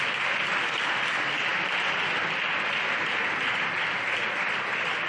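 A group of deputies in their benches applauding, a steady spell of clapping that tapers off near the end.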